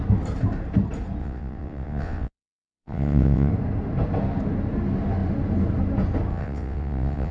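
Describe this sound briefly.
Isumi Railway type 350 diesel railcar running, heard from inside: a steady engine hum with the clack of wheels over rail joints.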